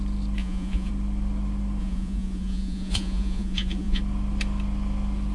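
Small, scattered clicks of needle-nose pliers gripping and levering at the thin metal housing of a microwave turntable motor as its coil is worked out, over a steady low hum.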